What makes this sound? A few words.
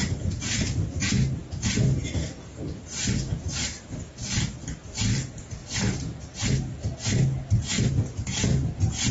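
kitchen knife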